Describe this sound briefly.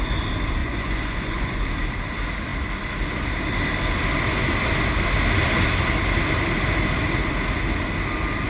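Steady rush of airflow over a paraglider's harness-mounted camera microphone in flight, with no engine.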